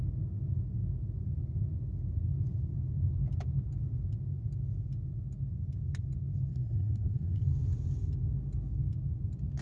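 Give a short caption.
Fiat Panda 1.2's engine and road noise heard from inside the cabin while driving, a steady low rumble, with scattered light clicks.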